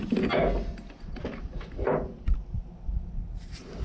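Steel chain and ratchet load binder clanking as the binder is handled and unhooked. Two sharp metal clanks come about half a second and two seconds in, with lighter clinks between.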